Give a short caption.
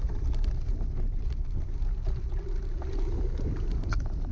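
Wind buffeting the microphone of a handlebar-mounted camera on a riding cargo bike, a steady low rumble, with frequent clicks and rattles from the bike running over a rough grassy track.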